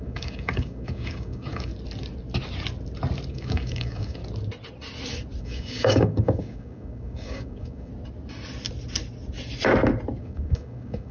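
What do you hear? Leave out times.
Kitchen knife cutting a Korean radish on a plastic cutting board: a few scattered knocks of the blade striking the board.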